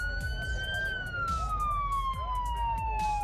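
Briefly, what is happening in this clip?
Police car siren wailing.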